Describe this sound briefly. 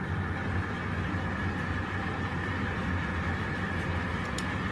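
Steady, unchanging rushing noise of glassworks furnace and glory-hole burners running, with a low rumble under a higher hiss.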